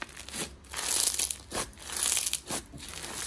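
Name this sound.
crunchy slime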